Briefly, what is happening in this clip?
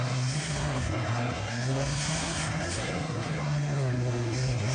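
Off-road 4x4 engines revving up and dropping back again and again as the trucks drive through a dirt competition course.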